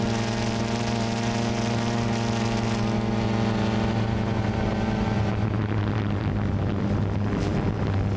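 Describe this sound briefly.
DJI Phantom 2 quadcopter's electric motors and propellers in flight, a loud steady buzzing whine picked up by the onboard GoPro, its pitch shifting slightly now and then as the motors change speed.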